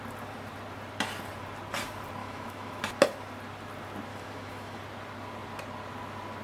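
Curry fried rice being scraped out of a frying pan onto a plate with a spatula: a few sharp clacks of the spatula and pan knocking, roughly a second apart, the loudest a double knock about three seconds in, over a steady low hum.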